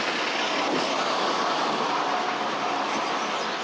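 Steady outdoor background noise of road traffic, with a faint click about a second in.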